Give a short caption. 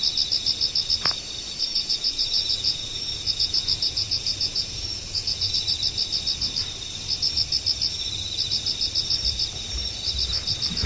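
Crickets and other night insects chirping steadily, a high continuous trill with repeating pulsed chirp trains.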